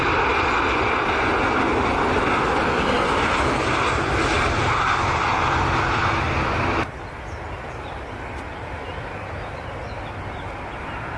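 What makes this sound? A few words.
jet airliner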